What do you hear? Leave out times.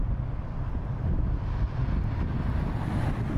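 Wind from a snowstorm buffeting the microphone.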